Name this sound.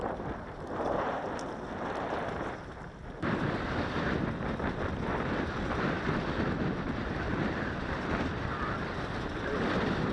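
wind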